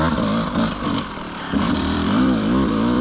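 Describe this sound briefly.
Beta 200 RR two-stroke enduro motorcycle engine being ridden hard off-road, its revs rising and falling over and over as the throttle is worked.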